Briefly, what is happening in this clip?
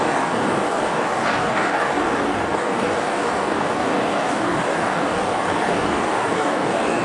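Truck crane's diesel engine running steadily at a constant speed while the crane works.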